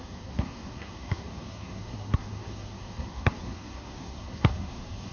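Basketball bouncing on a concrete court: about six single, sharp bounces, roughly a second apart, over a steady low background rumble.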